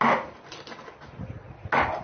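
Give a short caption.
Large kitchen knife chopping grilled pork belly on a wooden cutting board, in irregular sharp strikes.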